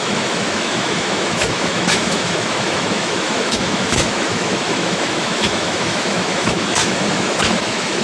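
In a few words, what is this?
hoe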